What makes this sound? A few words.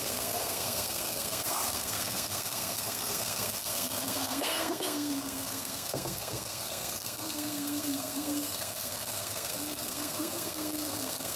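frying pan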